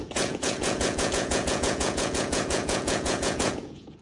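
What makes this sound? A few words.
rifle gunfire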